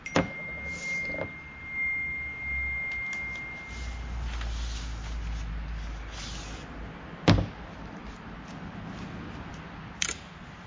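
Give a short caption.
Paper and masking tape being handled on a car's windshield: rustles and tape noises with several sharp knocks.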